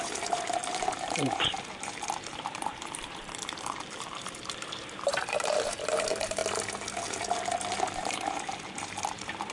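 Homebrewed beer poured through a mesh sieve and plastic funnel into a plastic bottle, the liquid streaming and splashing as the bottle fills. The pouring comes in two spells with a pause between them.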